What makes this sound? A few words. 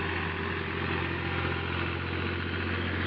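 tractor engine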